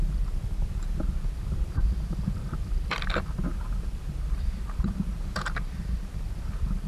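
A hiker's footsteps scuffing up a steep grassy, stony path, with a few sharper scrapes and clicks, over a steady low rumble of wind on the microphone.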